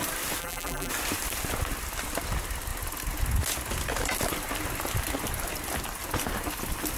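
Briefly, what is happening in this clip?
Bicycle rolling over a rough trail: irregular clicks and rattles over a low rumble.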